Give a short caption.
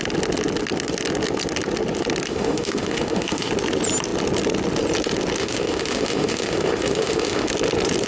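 Campfire crackling steadily: many small irregular pops and snaps over a low, soft rushing hiss.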